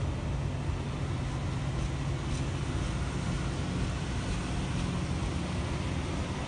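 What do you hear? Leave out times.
Metra commuter train's stainless-steel bilevel passenger cars rolling past.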